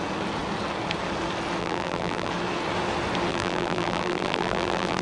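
Bicycle tyres rolling on an asphalt road, with wind noise: a steady hiss with a faint, even low hum underneath and a few light ticks.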